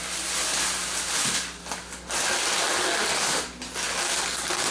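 Subway sandwich paper wrapper and plastic carrier bag crinkling and rustling as a footlong is taken out and unwrapped by hand. The crinkling comes in three stretches, with short pauses about two seconds in and just before four seconds.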